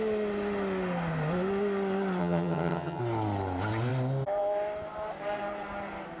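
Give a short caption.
Hillclimb race car engine at high revs.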